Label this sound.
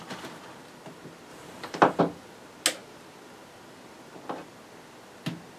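test equipment handling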